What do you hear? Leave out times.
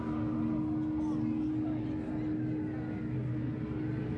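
A steady, loud low drone of two held tones, with people's voices over it.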